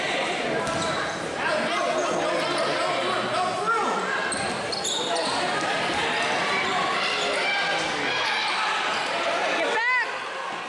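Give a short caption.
Live basketball game in an echoing gymnasium: spectators and players calling out over one another, with the ball bouncing on the hardwood court.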